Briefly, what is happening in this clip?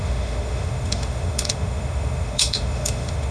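Small sharp clicks and taps of a TS100 soldering iron's orange plastic case shell and its small metal parts being handled and pressed together during reassembly.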